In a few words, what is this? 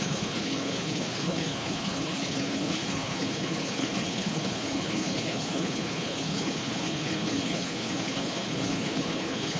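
belt sander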